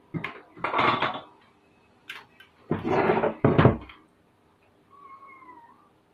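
Metal cabinet of a Panasonic mini hi-fi system being handled and shifted on a bench: two loud bouts of scraping and knocking, about a second in and again around three to four seconds in. A cat gives one faint meow a little after five seconds.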